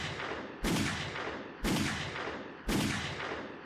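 Four pistol shots from a 9mm pocket pistol with a 3-inch barrel firing 124-grain +P rounds, about one a second. Each is a sharp crack followed by a short echo that dies away.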